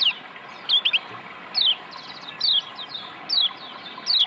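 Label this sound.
white-eye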